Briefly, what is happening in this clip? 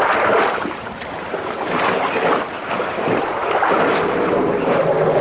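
African elephant herd wading and drinking in a river, water splashing and sloshing unevenly as they crowd in.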